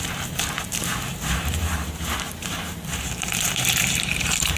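A hand squeezing and working rice flour and water in a glass bowl, making a quick run of faint soft squishing pats, about three a second.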